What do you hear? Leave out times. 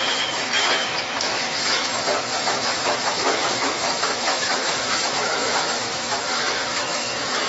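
A pad being rubbed back and forth over a mold surface, working in a coat of mold wax: a continuous scrubbing hiss that swells and fades with each stroke.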